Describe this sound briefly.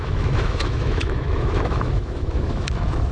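Electric onewheel with a SuperFlux hub motor climbing a steep dirt hill: a steady low rumble from the tyre on rough ground, with a few short grunts from the rider.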